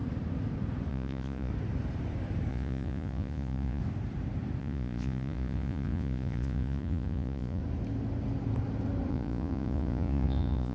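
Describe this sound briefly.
Steady low outdoor background rumble.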